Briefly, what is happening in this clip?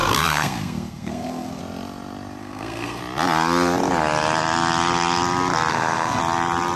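450cc dirt bike engines revving and accelerating hard, the pitch climbing and dropping again and again as the throttle is worked and gears change.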